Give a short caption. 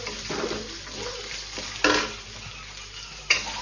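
Sliced potatoes sizzling in hot oil in a metal wok, with a wooden spatula scraping and knocking against the pan as they are stirred: a steady hiss broken by frequent sharp taps.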